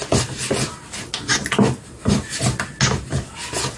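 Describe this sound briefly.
Wooden spoon stirring thick batter in a stainless steel bowl, scraping and rubbing against the metal in quick, repeated strokes.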